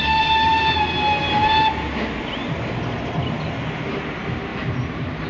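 The whistle of GWR Castle-class 4-6-0 steam locomotive 7029 'Clun Castle' gives one long steady note and stops about two seconds in. Then the locomotive and train run on with a rough, uneven rumble.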